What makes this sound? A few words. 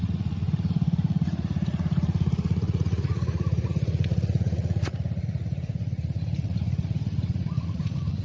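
engine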